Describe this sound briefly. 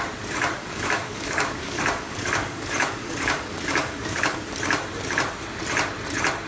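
Horizontal flow-wrap (pillow) packing machine running.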